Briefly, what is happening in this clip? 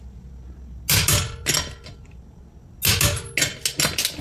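Click-type torque wrench set to 76 ft-lb on wheel lug nuts.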